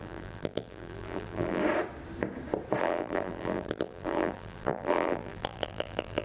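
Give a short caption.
Typing on a low-profile computer keyboard and working a mouse: a dozen or so sharp, irregular key and mouse clicks mixed with short scraping swishes.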